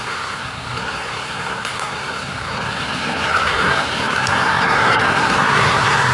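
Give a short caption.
Land Rover Defender engine running, fading as it pulls away.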